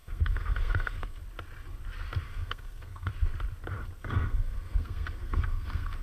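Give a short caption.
Irregular rumbling and crunching as the wearer of a body-worn camera moves about in deep snow, with gear rubbing and knocking on the microphone.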